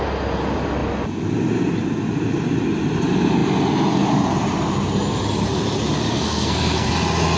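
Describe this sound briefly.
Dennis Condor three-axle double-decker buses driving past close by, diesel engines running under load, over street traffic noise.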